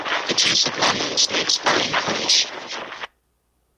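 A distorted recording of a spoken sentence played over the room's loudspeakers, turned into a rough hiss that pulses with the syllables so the words cannot be made out. It lasts about three seconds and cuts off suddenly.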